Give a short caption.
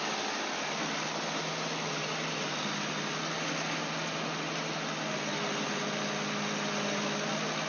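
Heavy diesel engines of an excavator and a dump truck running steadily, with an even low hum.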